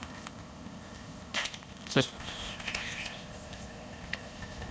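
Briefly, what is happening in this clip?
Scattered sharp clicks, knocks and scrapes of a ferret clambering over a carpeted cat tree, its claws catching on the sisal posts and ramps.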